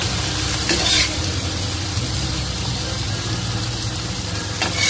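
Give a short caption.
Carrots, long beans and peppers sizzling in hot oil in a wok while a metal spatula stirs and scrapes them.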